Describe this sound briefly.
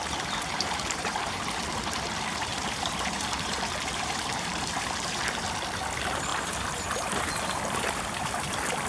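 Water trickling steadily from the tiers of a stone garden fountain into its basin.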